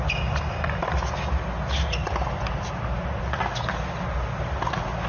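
Tennis ball struck by rackets and bouncing on a hard court during a baseline rally: a run of sharp hits and bounces about a second apart, with a brief shoe squeak near the start, over a low crowd hum.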